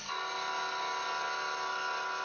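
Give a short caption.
Milling machine with a large face-milling cutter taking cuts along the edge of a cast aluminium plate.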